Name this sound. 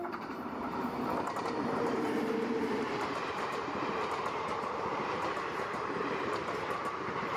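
passenger train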